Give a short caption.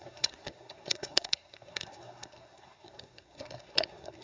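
Irregular sharp knocks and rattles from a mountain bike and its mounted camera jolting over a wet, rocky trail on a downhill run, over a steady rolling noise from the tyres on loose stone.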